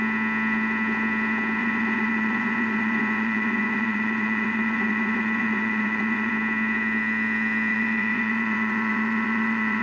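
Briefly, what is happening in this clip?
Thermomix food processor's motor starting up and running at speed 4, turning the butterfly whisk through whipped marshmallow mixture; a steady whine that holds one pitch.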